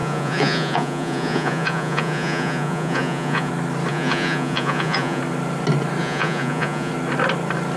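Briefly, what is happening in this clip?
Scattered sharp clicks and small knocks from hand tools and parts being handled in a pickup's front wheel well, coming irregularly and bunched in short runs, over a steady low hum.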